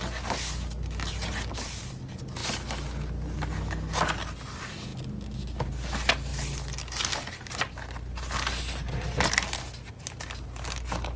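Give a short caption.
Paper pages of a handmade journal, including coffee- and tea-stained papers, being turned one after another, each with a short rustle and flap.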